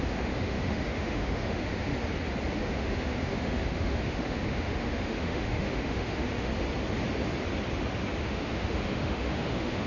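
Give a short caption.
Steady rush of flowing water, an even wash of noise with no breaks.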